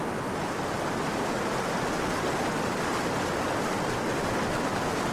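Small rocky mountain creek rushing over stones in a shallow riffle, a steady, close wash of moving water.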